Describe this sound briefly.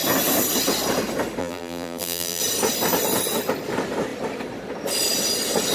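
A passenger train led by a diesel locomotive rolls past over yard tracks and switches.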